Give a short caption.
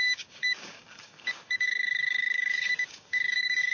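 A handheld metal-detecting pinpointer beeping as it is probed in the soil over a buried target. First come a few short beeps.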